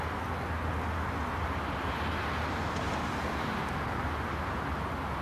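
Steady distant road traffic hum mixed with wind, with a low rumble underneath; it swells slightly in the middle, as a vehicle passes a little nearer.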